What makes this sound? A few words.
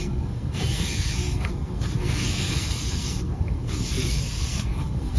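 sponge wiping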